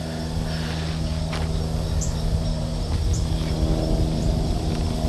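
A steady, low, pitched engine hum, like distant machinery, with faint high ticks about once a second and a single sharp click a little over a second in.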